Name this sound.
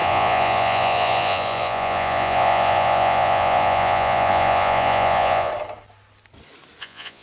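disc sander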